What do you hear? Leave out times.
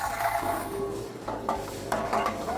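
Quarters clinking and rattling as washer coin boxes are emptied into a plastic bucket, with scattered clicks and knocks of the metal coin boxes being pulled out and slid back into the machines.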